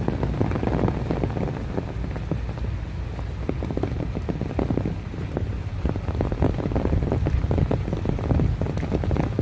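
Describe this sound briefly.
Heavy tropical rain pattering steadily on an umbrella held overhead and on the grass and paddy water around it, a dense hiss of countless drops.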